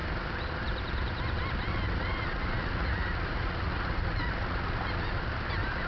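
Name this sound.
birds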